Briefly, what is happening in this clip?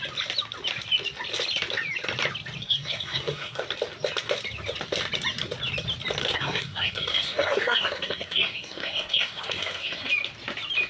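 A flock of young chickens cheeping and clucking without a break as they feed, with a quick run of short pecking taps.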